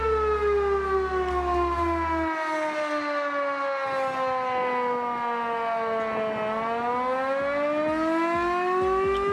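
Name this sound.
siren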